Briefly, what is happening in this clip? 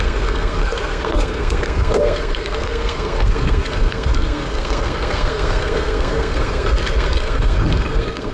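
Bicycle tyres rolling over a gravel track: a steady crunching hiss with scattered small clicks of stones, and a low wind rumble on the microphone.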